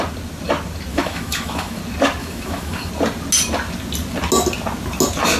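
Metal fork and spoon clinking and scraping against a plate in irregular light clicks, the sharpest two about three and a half and four and a half seconds in.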